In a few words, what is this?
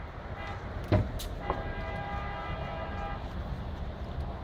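horn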